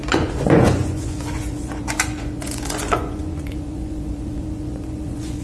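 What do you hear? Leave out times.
Cardboard box being handled and opened on a wooden table.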